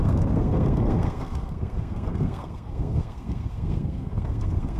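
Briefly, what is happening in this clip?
Mountain bike riding fast down a dry dirt trail, heard from a GoPro on the rider: a rushing noise with tyres and bike clattering over rough ground.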